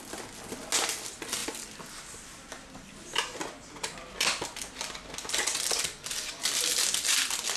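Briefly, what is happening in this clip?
A sealed Panini Prizm trading-card box being opened by hand. Plastic wrap and card stock crinkle and tear.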